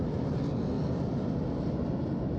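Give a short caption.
Loud, steady jet noise from a formation of T-50B aerobatic jets flying over.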